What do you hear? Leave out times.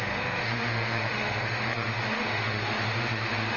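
Y6 hexacopter's coaxial propellers and brushless motors running in flight, heard up close from a GoPro hard-mounted on the frame: a loud, steady buzzing whine whose pitch wavers a few times.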